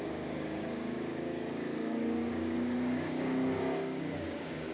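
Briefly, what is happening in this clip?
Cammed LS3 6.2-litre V8 of a 2014 Camaro SS 1LE with headers and no catalytic converters, run on a chassis dyno with the rear tyre spinning on the roller.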